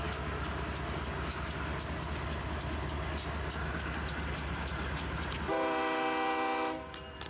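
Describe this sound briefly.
Lead locomotive BNSF 7544, a GE ES44DC, and the diesel units behind it pull a heavy coil train away, with a steady deep engine rumble.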